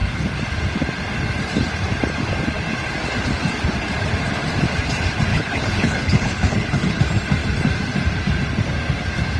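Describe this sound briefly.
Freight train of covered hopper wagons rolling past: a steady rumble of steel wheels on rail with quick irregular clatter. A steady whine sits above it throughout.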